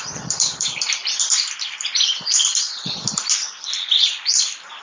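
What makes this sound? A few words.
woodpecker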